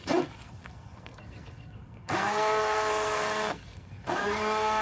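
Radio Ranger RC fishing boat's electric motor whining at a steady pitch under throttle, in two runs of about a second and a half and two seconds with a short break between, each spinning up quickly at the start.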